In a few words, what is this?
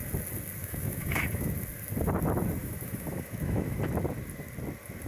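wind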